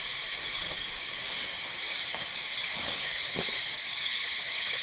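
A steady high-pitched hiss, with a few faint rustles of a taslan-fabric poncho being handled.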